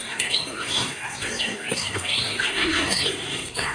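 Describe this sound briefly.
Close-up chewing and lip-smacking of two people eating biryani with their hands: a dense run of short, irregular wet mouth clicks and smacks.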